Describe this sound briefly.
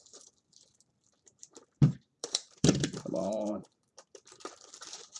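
Plastic wrapping crinkling and tearing as card boxes and supplies are handled, with a few sharp knocks and clicks.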